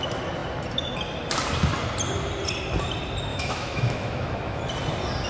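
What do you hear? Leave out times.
Badminton doubles rally on an indoor court: rackets strike the shuttlecock with sharp cracks.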